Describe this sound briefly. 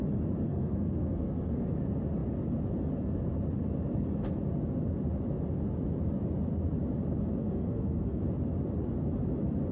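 Cabin noise inside an Embraer ERJ-145 regional jet under way: the steady roar of its rear-mounted Rolls-Royce AE 3007 turbofans and airflow.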